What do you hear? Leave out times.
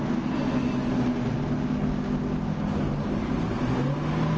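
Cummins L10 straight-six diesel of a Leyland Lynx Mk2 bus, heard from inside the passenger saloon, pulling the bus along at a steady hum.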